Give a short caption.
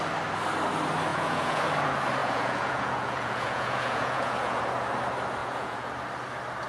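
Metrolink F59PH diesel locomotive approaching slowly.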